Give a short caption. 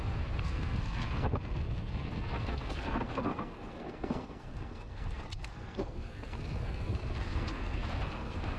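Scott Ransom 900 mountain bike descending dirt singletrack: a heavy wind rumble on the microphone, with tyre noise and frequent sharp knocks and rattles as the bike rides over bumps.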